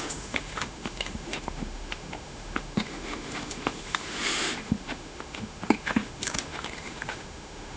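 Soft, close-miked chewing of a red salmon caviar sandwich on white bread: faint wet mouth clicks and small pops as the roe bursts.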